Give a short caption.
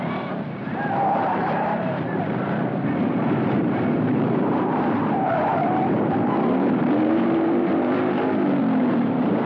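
Several motorcycle engines running and revving together, rising and falling in pitch, with men shouting over them.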